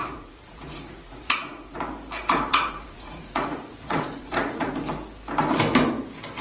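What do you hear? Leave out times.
Plastic heat exchange cell of a heat-recovery extractor fan being worked loose and slid out of its round housing: a run of irregular plastic scrapes, clicks and knocks.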